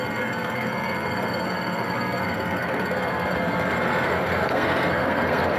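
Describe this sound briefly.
GM GT22CW-2 diesel-electric locomotive's EMD 645 two-stroke diesel engine working as it pulls a passenger train away from a station, growing steadily louder as it comes closer.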